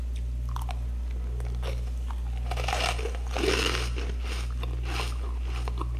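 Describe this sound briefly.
A person biting and chewing crunchy clumps of freezer frost.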